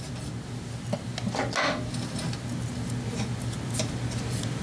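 Small brush working grease onto a snowblower transmission's small steel drive gear: faint rubbing and scraping, with one sharp click a little under two seconds in, over a steady low hum.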